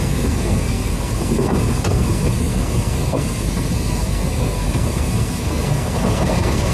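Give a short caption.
Passenger train running on the rails: a steady low rumble, with a few louder knocks.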